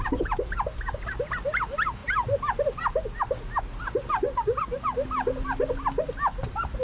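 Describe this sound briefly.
Fast-forwarded audio of a rag wiping window glass.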